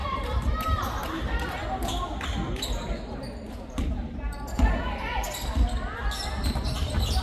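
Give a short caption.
A basketball dribbled on an indoor court, with players' footsteps.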